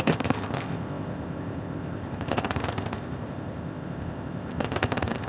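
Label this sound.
hand fan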